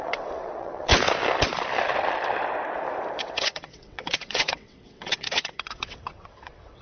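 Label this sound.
shotgun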